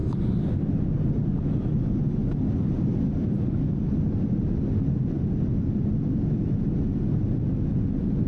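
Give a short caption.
Boeing 787 Dreamliner cabin noise in flight: the steady, deep rushing hum of the engines and airflow, heard from a passenger seat.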